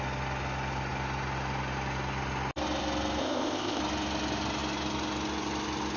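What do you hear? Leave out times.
Diesel tractor engines running hard under heavy load in a tractor tug-of-war, a steady loud drone.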